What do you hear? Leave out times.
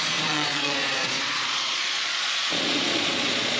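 Two angle grinders cutting aluminium alloy sheet.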